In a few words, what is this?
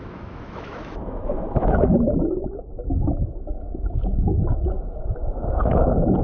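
water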